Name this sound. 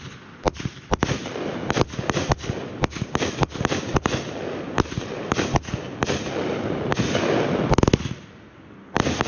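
fireworks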